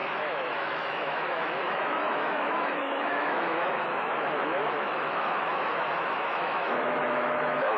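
CB radio receiver on channel 28 hissing with static between skip transmissions, faint garbled voices of distant stations fading in and out under the noise. A low steady tone joins the static near the end.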